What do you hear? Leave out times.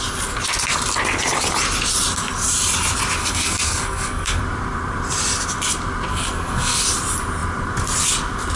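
A square sheet of origami paper being folded and creased by hand: repeated short rustles and crisp swishes of paper sliding and being pressed flat, over a steady faint background hiss.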